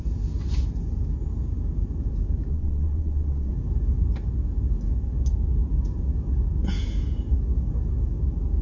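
Steady low rumble inside a car's cabin, with a few faint clicks and a short hiss about three-quarters of the way through.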